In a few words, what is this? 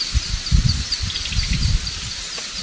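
animal chirp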